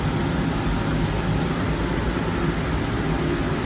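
Richpeace automatic zigzag sewing machine running, a steady low mechanical drone.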